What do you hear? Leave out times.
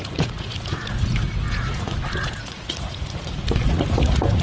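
Wet squelching, slapping and clicking of hands rubbing a thick masala marinade into whole raw chickens on a steel tray, with a few sharp slaps.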